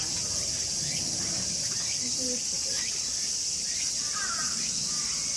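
Insects singing in a steady, unbroken high-pitched drone.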